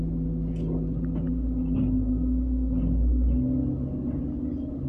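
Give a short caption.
Caterpillar 277 compact track loader's diesel engine running steadily as it works.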